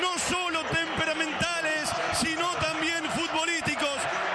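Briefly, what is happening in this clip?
A man speaking continuously in fast, raised-voice radio football commentary in Spanish.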